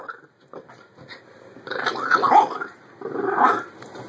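Two small dogs play-fighting, growling and snarling at each other, with two loud bouts of growling in the second half.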